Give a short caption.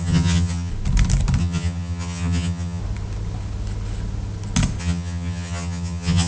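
Typing on a computer keyboard: irregular runs of keystrokes with short pauses between them, over a steady low hum.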